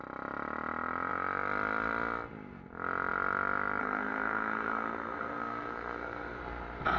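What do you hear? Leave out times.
Motorcycle engine running quietly at low speed.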